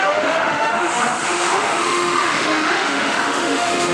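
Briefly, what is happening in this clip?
Nissan 350Z's V6 revving up and down over and over while it drifts in circles, its spinning rear tyres screeching continuously.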